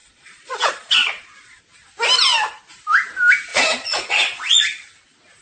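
Pet ring-necked parakeet calling: a run of short, high-pitched squawks and chattering notes, some gliding sharply upward. One call comes about half a second in and a busier string follows from about one and a half to four and a half seconds in.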